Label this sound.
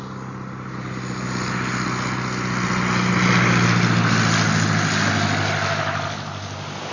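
floatplane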